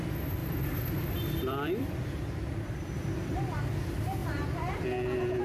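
Street traffic with a steady engine rumble, and short vehicle horn toots near the start and again just before the end.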